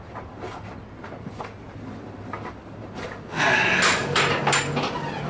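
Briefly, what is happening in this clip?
Wooden doors and louvred shutters being handled and opened: scattered light clicks.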